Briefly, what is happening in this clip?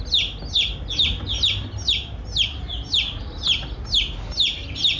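Baby chicks peeping.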